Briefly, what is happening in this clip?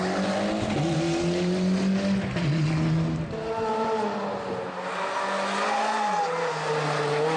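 Rally car engines revving hard through a tight turn, the pitch climbing and dropping over and over with throttle and gear changes.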